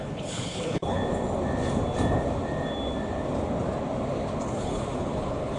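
Steady rumble of a Metrowagonmash metro train on Budapest's M3 line. About half a second in, the sound breaks off sharply, and then five short high beeps, about two a second, sound over the rumble inside the car, typical of the door-closing warning.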